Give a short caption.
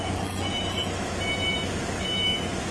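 Forklift engine running steadily.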